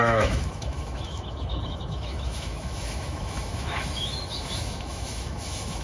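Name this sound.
sheep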